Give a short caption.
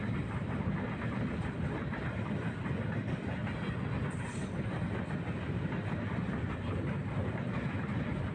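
Container freight train passing through at speed, a loud, steady rolling noise of the wagons' wheels on the rails, with a few brief high-pitched squeaks.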